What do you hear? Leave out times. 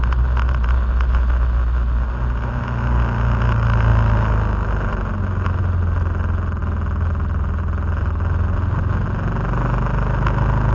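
KTM 990 SMT's V-twin engine running under way over a steady rush of wind.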